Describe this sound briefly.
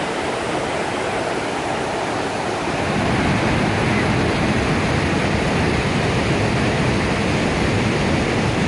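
A mountain stream rushing and cascading over boulders, a steady white-water noise.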